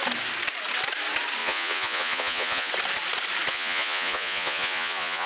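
Spectators clapping, a dense run of sharp claps.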